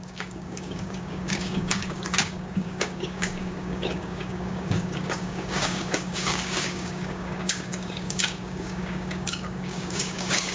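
Close-miked chewing and mouth sounds of a man biting into and eating a burger, a string of wet, crisp clicks and smacks, over a steady low hum.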